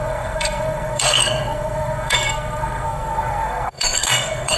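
A china plate clinking lightly against a glass bowl as grated garlic is tipped and scraped into it: about half a dozen short clinks at uneven intervals, with a pause in the middle.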